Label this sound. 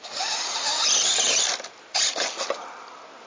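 RC car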